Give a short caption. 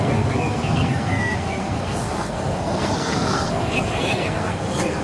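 Countryside ambience: small birds calling with short chirps and whistles over a steady low background noise.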